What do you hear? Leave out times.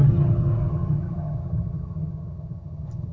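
2015 Hyundai Santa Fe engine, heard from inside the cabin, revved in Park.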